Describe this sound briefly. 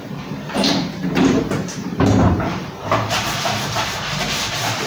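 Hands handling the wiring and connectors inside an opened microwave oven's chassis: rubbing and scraping with a few knocks and clicks.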